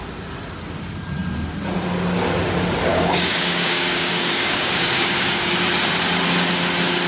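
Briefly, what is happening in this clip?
Ceccato Aquarama Stargate S7 rollover car wash in its high-pressure wash stage. After a quieter stretch of machine whirring with a brief rising whine.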